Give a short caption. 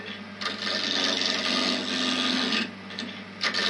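A roughing gouge cuts spinning pen blanks of very dry, brittle oak on a wood lathe running at 1300 RPM, rounding them over.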